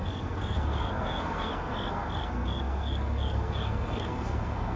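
A run of short, high-pitched chirps at one even pitch, about three a second, stopping about four seconds in, over a steady low rumble.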